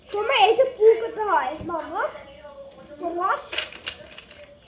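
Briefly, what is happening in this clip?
A child's voice making wordless vocal sounds in short bursts with sliding pitch.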